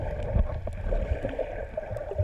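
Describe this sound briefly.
Muffled underwater sound picked up by a camera in a waterproof housing: water moving with an uneven low rumble, scattered sharp clicks, and a steady hum.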